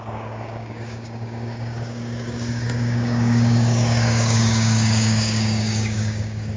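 A vehicle passing at a distance: a broad rushing noise swells to its loudest about five seconds in and then fades, over a steady low hum.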